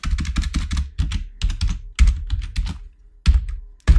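Typing on a computer keyboard: quick runs of keystrokes with short pauses between them.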